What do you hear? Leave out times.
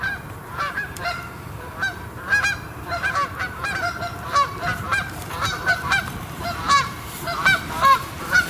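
A flock of geese honking as they fly low overhead.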